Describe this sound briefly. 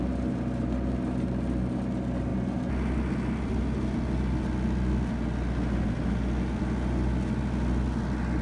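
Mahindra tractor's diesel engine running steadily under load while a rear box blade drags through slag gravel.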